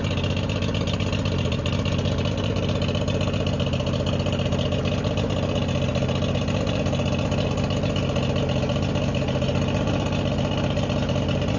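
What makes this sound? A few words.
outboard motor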